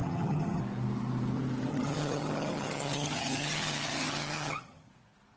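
Engines of classic cars driving past: first the low, steady running of a rat-rod 1940s pickup truck, then a hot-rod coupe with an exposed engine and open exhaust headers revving and accelerating past, its pitch rising for a couple of seconds. The engine sound cuts off suddenly near the end.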